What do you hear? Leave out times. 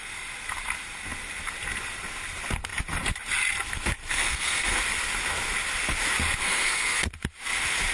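Whitewater rushing around a kayak running a steep, rocky creek gorge, with splashes from the boat and paddle.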